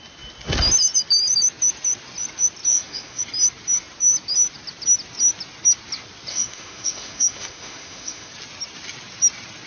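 A single dull thump about half a second in, then bird nestlings cheeping: a run of short, high begging calls, several a second at first, slowing and thinning out towards the end.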